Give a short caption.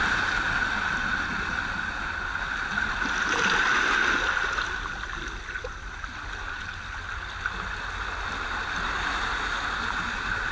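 Small sea waves lapping and washing over shore rocks in a steady hiss.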